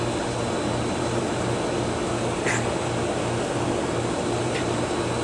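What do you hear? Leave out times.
Steady machine hum and whir, with a low throb pulsing at an even rhythm and a few faint ticks.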